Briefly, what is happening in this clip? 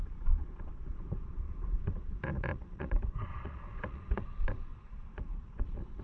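Onboard recording from a moving motorcycle: a steady low rumble with wind noise on the microphone and frequent sharp knocks and clicks.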